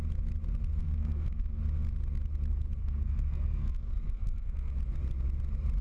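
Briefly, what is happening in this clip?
JCB Fastrac 3230 tractor's diesel engine running steadily under load as the tractor drives across a paddock, heard from the bonnet as a heavy low rumble.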